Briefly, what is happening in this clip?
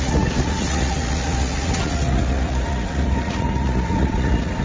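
A heavy diesel truck engine idling, a steady low rumble under a constant hiss.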